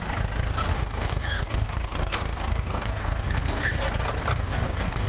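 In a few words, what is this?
tractor engine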